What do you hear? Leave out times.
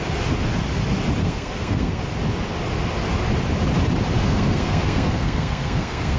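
Ocean surf breaking and washing ashore, a steady rushing noise, with wind buffeting the microphone in uneven low rumbles.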